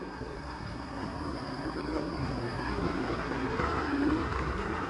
Sound effects > Vehicles
Tram sound
rain, Pro, city, 15, Tram, mics, light, iPhone